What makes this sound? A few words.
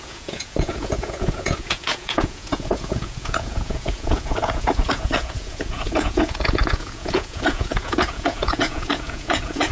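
tire deflating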